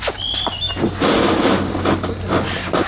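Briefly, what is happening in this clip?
Blanched green beans being handled and spread out on wire-mesh drying screens: a few sharp clicks and knocks.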